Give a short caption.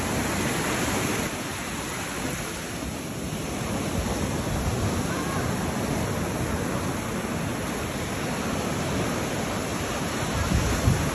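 Ocean surf breaking and washing up the beach in steady waves, with wind buffeting the microphone.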